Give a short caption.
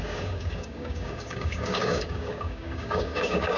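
Knife cutting through a thin cork sheet along the edge of a wooden board, in irregular short scraping strokes, with rubbing as the cork offcut is pulled away.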